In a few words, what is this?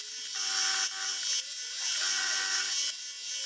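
milling machine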